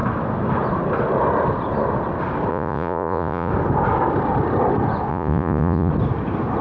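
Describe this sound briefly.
Indistinct voices over open-air ambience.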